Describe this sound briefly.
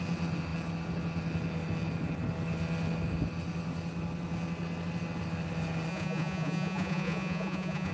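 Snowmobile engine running at a steady cruising speed, one constant drone.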